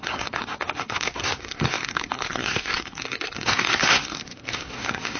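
Thin clear plastic wrapper crinkling and rustling as it is cut open with scissors and pulled apart to get the shower cap out, in irregular crackles with the loudest rustle about four seconds in.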